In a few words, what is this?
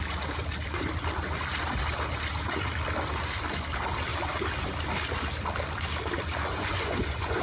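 swimming splashes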